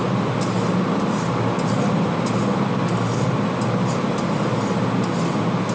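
Spice paste frying in oil in a metal kadai while it is stirred with a spatula: a steady sizzle with short scrapes of the spatula against the pan about every half second, over a steady fan-like hum. The masala is being fried down (kosha) with salt and turmeric.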